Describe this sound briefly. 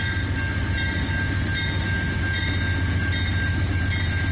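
Grade-crossing warning bells ring steadily while an Amtrak GE P42DC diesel locomotive approaches. The locomotive's low engine rumble grows steadily louder as it nears.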